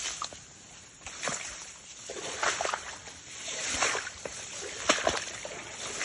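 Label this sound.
footsteps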